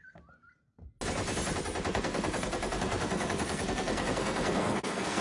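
Homemade chain rock crusher driven by an angle grinder, switched on and running at full speed: a loud, rapid, even rattle of the chain inside the steel housing over the grinder's motor. It starts abruptly about half a second in and cuts off near the end.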